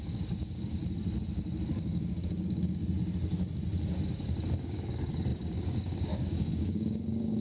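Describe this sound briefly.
Many small motorcycle and motorcycle-tricycle engines running at low speed as they crawl past in a dense line, a loud, steady blend of engine noise.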